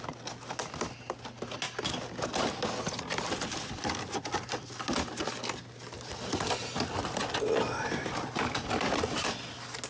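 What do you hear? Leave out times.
Clear plastic doll-box packaging and cardboard being handled and pulled apart to free a doll.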